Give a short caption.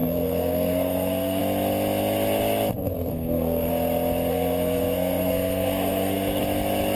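Audi S4 engine pulling hard up through the gears, its pitch climbing steadily and dropping sharply at each of about six shifts.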